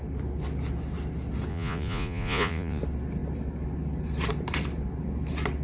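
Pokémon trading cards being flipped through by hand: soft sliding of card against card with a few faint sharper clicks, a little over halfway through and near the end.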